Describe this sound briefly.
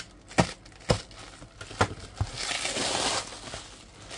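Black plastic bag wrapping being slit with a utility knife and torn and crumpled away from a cardboard box, giving irregular crinkling and rustling.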